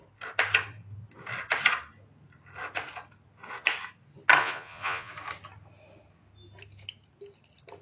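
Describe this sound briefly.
Kitchen knife chopping raw potato into small cubes on a cutting board.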